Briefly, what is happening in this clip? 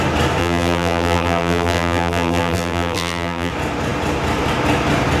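Allis-Chalmers 185 tractor's six-cylinder diesel engine running steadily as the tractor moves.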